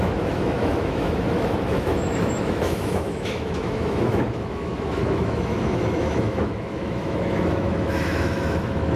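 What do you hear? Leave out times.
Running noise of a Keisei 3400 series field-chopper electric train heard inside the car as it slows into a station: steady rumble of wheels and motors.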